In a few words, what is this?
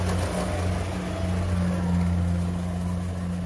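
combine harvester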